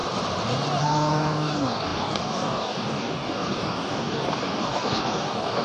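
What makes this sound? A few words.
cow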